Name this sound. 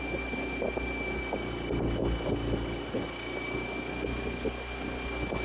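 boat motor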